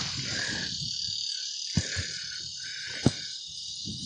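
Insects chirring in a steady, pulsing chorus, while the echo of a .22 rifle shot dies away at the very start. Two faint knocks come about two seconds in, and a short sharp click a little after three seconds.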